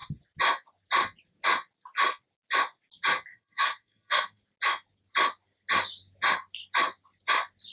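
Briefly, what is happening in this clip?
Kapalabhati breathing.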